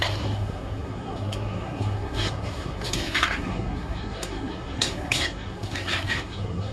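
Spoon scraping and clinking against the inside of a stone mortar while scooping out pounded crab paste, in irregular short scrapes and taps.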